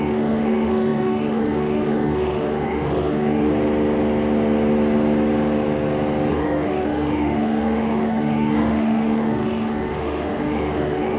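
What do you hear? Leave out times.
PVD vacuum coating machine running during a coating run: a steady mechanical hum with several held tones, and a couple of faint ticks.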